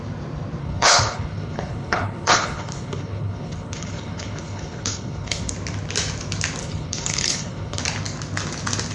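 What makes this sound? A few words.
plastic packaging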